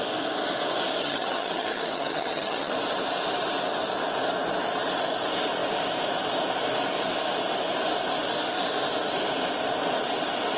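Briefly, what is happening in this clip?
Gas torch flame burning steadily with a loud, even rushing noise, turned up high to heat silver granules in a crucible toward melting.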